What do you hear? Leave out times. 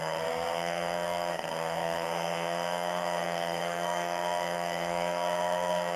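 SIM 2b 2.7 cc long-stroke sideport model diesel engine running steadily, turning its propeller.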